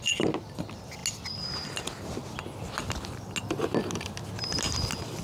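Small hunting gear, such as flashlights, being handled and packed back into a fleece backpack: a string of scattered clicks, clinks and knocks.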